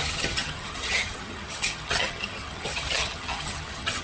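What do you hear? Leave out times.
Oracle cards being handled: a series of short, soft scrapes and rustles as the cards slide against one another.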